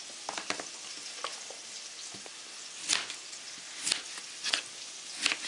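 Onions frying in sunflower oil in a pan, a steady sizzling hiss, with sharp irregular knife strokes on a plastic cutting board as a raw potato is cut into strips; the knife strokes are the loudest sounds.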